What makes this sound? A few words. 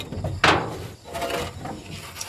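hammer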